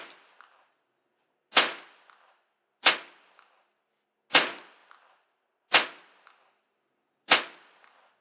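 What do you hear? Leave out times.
Smith & Wesson M&P15-22 pistol firing .22 LR in slow semi-automatic fire.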